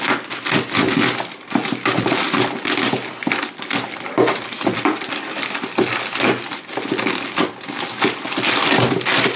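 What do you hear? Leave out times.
Packing paper and plastic wrap being crumpled and torn by hand, an irregular crinkling with sharp crackles throughout.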